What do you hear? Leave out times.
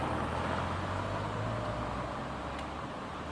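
Motor cruiser's engine running at low speed as the boat comes up the river and passes close by: a steady low hum with the wash of water.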